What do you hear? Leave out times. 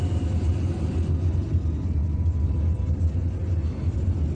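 Steady low rumble of engine and road noise heard inside a moving car's cabin with the windows closed.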